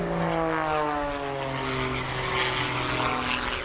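Piston engine and propeller of the Muscle Biplane, a Pitts S-2S aerobatic biplane, at full power in a vertical climb. The drone falls in pitch as it climbs away, dropping a step about a second in and then holding lower.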